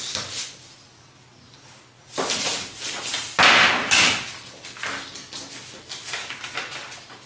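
Large sheets of pattern paper being slid and shifted on a table: short papery rustles, with a sudden sharp slap about halfway through, the loudest sound, and a second one just after, then lighter rustling.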